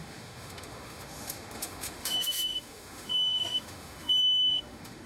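Railway ticket vending machine sounding a string of high beeps, each about half a second long and about a second apart, prompting the customer to take the issued ticket from the slot. A brief clatter comes just before the first beep, as the ticket is dispensed.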